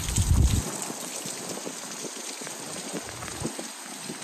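Steady hurricane rain with scattered drops ticking close by. A brief loud low thump comes about half a second in.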